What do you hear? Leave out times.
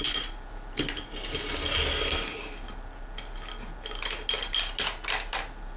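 An aluminium extrusion fence clinking and scraping against aluminium T-track rails on a plywood base as it is fitted and slid into place: several clusters of small metallic clicks and rattles.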